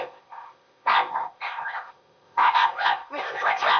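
Shih Tzu puppy barking at a new sock monkey toy: a string of about nine short barks, coming faster in the second half.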